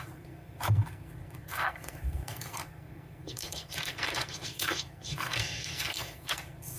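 Small paper embellishments and cards being handled and sorted through: irregular rustles and crinkles, with two light knocks in the first second.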